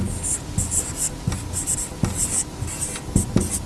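Marker writing on a whiteboard: a string of short, faint, high-pitched squeaks and scrapes, one for each stroke of the letters, with light taps of the tip against the board.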